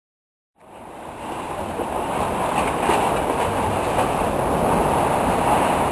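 Sea surf breaking and washing around a concrete groyne: a steady rush of waves that starts about half a second in.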